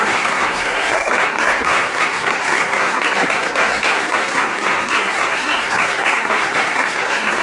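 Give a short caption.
An audience applauding, with steady clapping throughout.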